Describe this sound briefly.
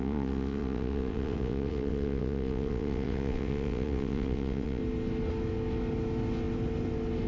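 BMW S1000RR inline-four engine running at a steady highway cruise under wind rush.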